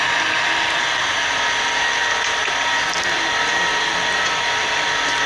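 Steady flight-deck noise of an Airbus A380: an even hiss with a few constant hum tones. A few faint clicks come about halfway through.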